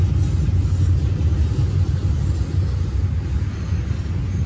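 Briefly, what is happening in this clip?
Double-stack intermodal container freight train rolling past, a steady low rumble of its cars on the rails.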